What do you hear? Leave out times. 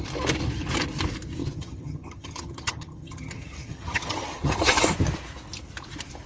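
A fast-food wrap's paper wrapper being unwrapped and torn open.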